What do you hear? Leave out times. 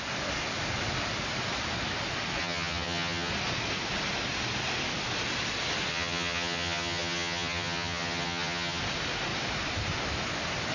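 Steady rush of a 54-metre waterfall plunging into its pool.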